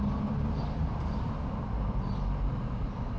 rain gutter, tyrševa - seldom rain drops